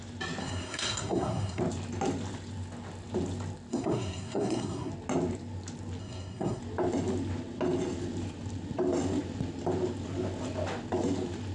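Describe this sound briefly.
Wooden spatula stirring paneer cubes through thick, sizzling masala gravy in a non-stick frying pan.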